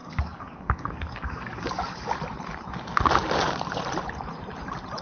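Water sloshing and splashing, with a few knocks of handling and a louder rush about three seconds in.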